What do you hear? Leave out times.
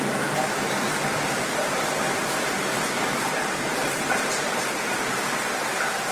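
Steady rain shower falling on a cruise ship's mostly metal balcony, the drops rattling on the metal with scattered sharper ticks.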